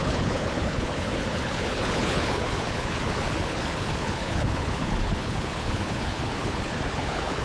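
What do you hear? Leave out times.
Hurricane-force wind and driving rain rushing steadily.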